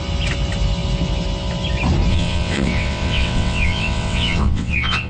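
A single sharp click of a dash toggle switch being flipped, about two and a half seconds in, over a faint steady electric hum, with faint bird chirps.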